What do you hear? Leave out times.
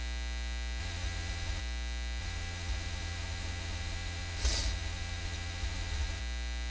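Steady, loud electrical mains hum with a buzzy edge, unchanging throughout.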